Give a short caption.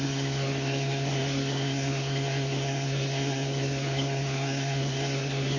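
A steady low mechanical hum, engine- or machinery-like, holding constant throughout with a fainter higher steady tone above it.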